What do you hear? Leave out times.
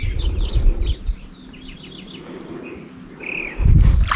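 Shallow water sloshing and splashing as a person wades barefoot and lowers a collapsible crab trap net into it.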